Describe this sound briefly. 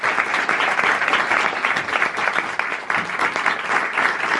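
Audience applauding: many hands clapping.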